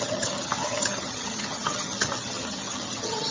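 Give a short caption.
Small puris deep-frying in hot oil in a wok: a steady sizzle with scattered crackles, as a wire spider skimmer stirs and presses them in the oil.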